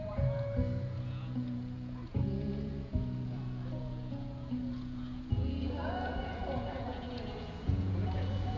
小墾丁度假村, 滿州鄉屏東縣 - Shop by the highway
Bird cry, Traffic sound, Shop by the highway, Karaoke, Dog barking
Pingtung County, Taiwan, 2 April